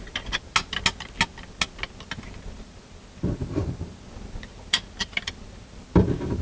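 Tongue-and-groove pliers clicking on the sink basket strainer's nut as it is snugged down: a quick run of sharp clicks, a pause, then four more clicks, with a few duller knocks in between.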